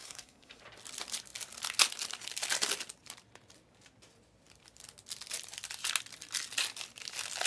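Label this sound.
card pack wrapper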